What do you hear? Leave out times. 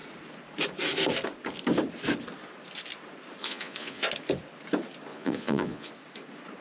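Irregular knocks and taps of kitchen prep: a knife working through a sweet yellow onion on a cutting board.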